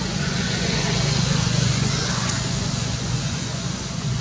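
Low, steady engine hum of a vehicle, swelling about half a second in and easing off toward the end.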